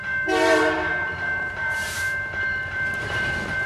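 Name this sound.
train horn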